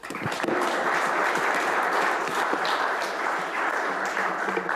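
Audience applauding, a dense patter of many hands clapping that builds up quickly and dies away near the end.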